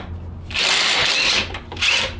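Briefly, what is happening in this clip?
DeWalt cordless impact driver hammering on the alternator pulley nut.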